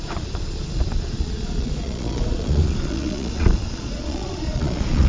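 Steady hiss of compressed air from a handheld pneumatic capping machine's air supply, with a few faint clicks as a freshly capped plastic jar is handled.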